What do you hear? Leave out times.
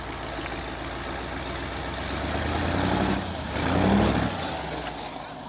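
Trial truck's diesel engine working under load while climbing a steep dirt bank, with a thin high whine over the engine note.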